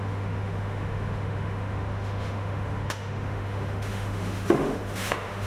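Coilover shock absorbers and their plastic wrapping being handled: a sharp knock a little over four seconds in and a lighter one about half a second later, with plastic rustling as a coilover is pulled from its packaging, over a steady low hum.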